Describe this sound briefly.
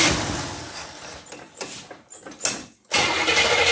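A car engine being started on starting fluid sprayed into its carburetor.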